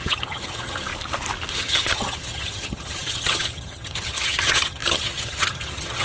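Hands groping through wet mud and leafy water plants, with irregular squelches, crackles and rustling of stems and leaves.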